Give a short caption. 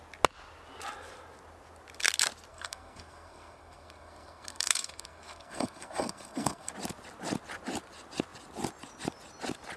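Hatchet chopping and splitting small logs: a series of sharp single wooden knocks with pauses between.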